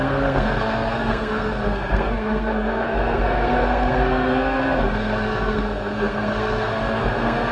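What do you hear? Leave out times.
Citroën C2 R2 Max rally car's 1.6-litre four-cylinder engine, heard from inside the cabin, driven hard along a stage: the engine note climbs and drops again and again as it accelerates and shifts.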